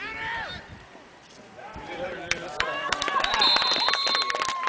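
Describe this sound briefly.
Youth football players' helmets and pads clattering in a quick run of sharp knocks amid shouting.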